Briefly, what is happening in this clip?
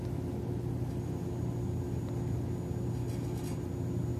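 A steady low mechanical hum.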